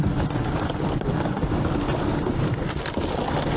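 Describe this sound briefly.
Rummaging through trash in a dumpster: cardboard boxes and plastic bags rustling and knocking over a steady low rumble.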